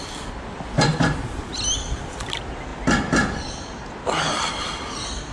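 Knocks and rustling of handling and movement as a caught Australian bass is carried down to the water's edge and lowered in, with a short burst of water disturbance near the end. A few faint high bird chirps come and go in the background.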